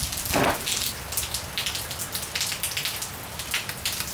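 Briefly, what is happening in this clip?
Steady rain falling outside, a dense hiss full of small drop ticks.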